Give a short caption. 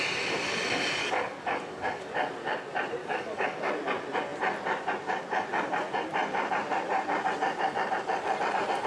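Gauge 1 (1:32-scale) model steam locomotive of the class 50 hissing steam.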